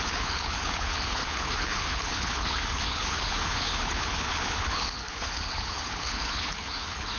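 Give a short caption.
Outdoor nature ambience: small birds chirping in repeated short, high notes over a steady rushing noise with a low rumble.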